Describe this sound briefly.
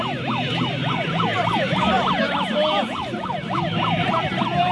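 A siren yelping in rapid, repeated pitch sweeps, several overlapping at once, over a steady crowd hubbub.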